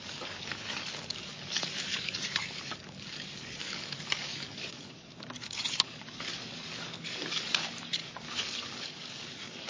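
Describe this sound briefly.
Pea vines rustling and crackling as pods are picked by hand, in irregular short snaps and rustles, with a faint steady low hum underneath.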